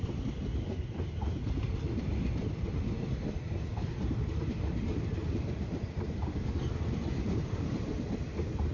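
Thai railway passenger coaches rolling past close by: a steady, loud rumble of steel wheels on rail, with occasional clicks as the wheels pass over rail joints.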